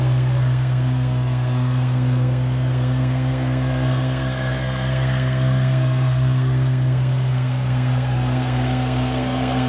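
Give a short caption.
Honda GX35 four-stroke single-cylinder outboard engine being wound up slowly.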